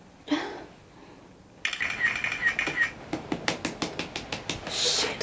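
A brief sound near the start, then a smartphone camera's shutter clicking over and over in quick succession as a run of selfies is taken.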